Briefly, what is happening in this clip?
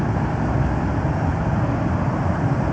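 Steady low rumble of a small cargo ship's diesel engine as the ship creeps slowly into a canal lock.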